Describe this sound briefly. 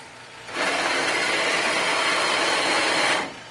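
Servo motors of a wafer coater/washer's transport moving a wafer through the machine.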